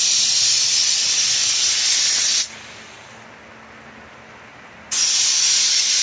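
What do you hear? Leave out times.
Compressed-air spray gun hissing as it sprays textured Raptor bed liner, in long trigger pulls.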